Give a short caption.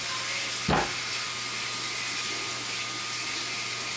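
A steady low hum with a few light knocks.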